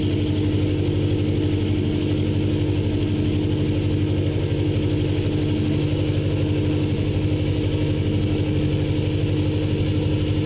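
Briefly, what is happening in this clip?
Small motorboat's engine running steadily under way at constant speed, a loud even drone that holds without changing.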